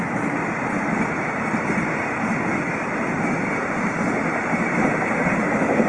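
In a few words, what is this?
freight train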